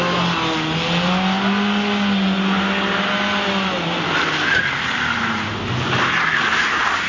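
Car engine held at high revs during a burnout, the revs wavering up and down, with tyres squealing and hissing against the tarmac; the tyre noise grows in the second half, and a few sharp clicks come near the end.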